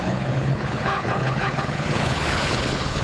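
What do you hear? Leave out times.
Heavy truck diesel engines with open exhaust pipes running and revving as the trucks pull away, the pitch rising and falling with gear changes.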